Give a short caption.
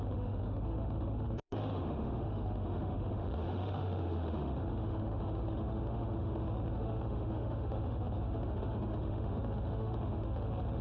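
Twin-turbo V6 drag car engine, heard from inside the car and very loud, near distortion.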